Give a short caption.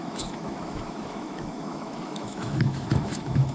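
Knife slicing cooked steak on a plastic cutting board: scattered clicks and dull knocks as the blade and fork meet the board, over a steady background noise.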